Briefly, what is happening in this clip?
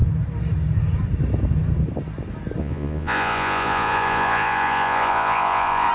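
Wind rumbling on the microphone over faint street noise.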